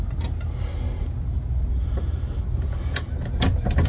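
Metal clicks and clinks of a socket, extension and torque wrench being fitted onto a shock absorber's mounting bolt to re-check its torque, with two sharp clicks near the end. A steady low rumble runs underneath.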